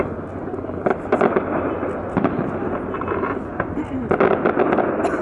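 Aerial firework shells bursting in a rapid string of sharp bangs and crackles, heaviest about a second in and again around four and a half seconds in.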